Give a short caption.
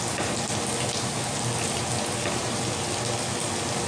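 Flour-coated potato pieces frying in hot oil in a non-stick pan: a steady sizzle full of small crackles and pops.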